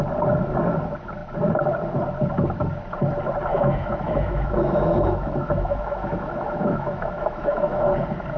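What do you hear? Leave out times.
A Corsair F-24 MkII trimaran sailing fast in strong wind: water rushing along the hulls and wind buffeting the microphone, under a steady humming tone, with a few sharp knocks.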